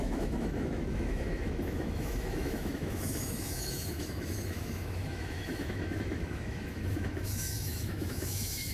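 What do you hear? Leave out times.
Double-stack intermodal container well cars rolling past at speed, a steady rumble of steel wheels on rail with clickety-clack over the joints.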